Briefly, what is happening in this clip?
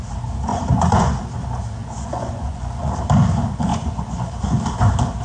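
Sparring on gym mats.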